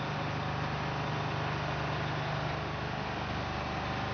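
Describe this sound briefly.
Heavy-haul truck's diesel engine running steadily at low revs as the rig crawls along with an oversized load.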